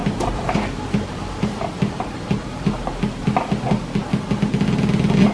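Clicks and crackles from a DIY 40106 Schmitt-trigger oscillator module as its jacks and knobs are handled, with a low buzzy oscillator tone cutting in and out and then holding steady for about a second near the end. A steady mains hum runs underneath.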